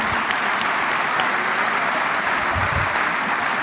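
Audience applauding: a dense, even clatter of many hands clapping at once, holding steady and easing off slightly near the end.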